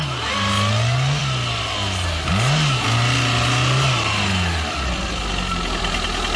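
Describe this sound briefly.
Suzuki 1.3 GLX off-roader's four-cylinder engine revving up and down over and over.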